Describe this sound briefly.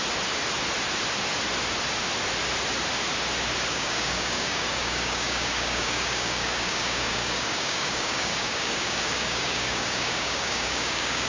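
Loud, steady static hiss with no other sound in it, the white noise of an empty audio channel on an analog wireless video receiver.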